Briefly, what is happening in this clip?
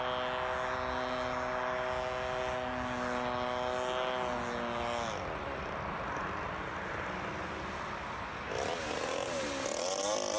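Gas engine and propeller of an Ultra Hots RC aerobatic plane in flight.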